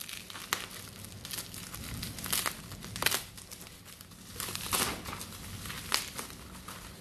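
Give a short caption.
Plastic bubble wrap crinkling and rustling as hands pick at its tape and pull it open.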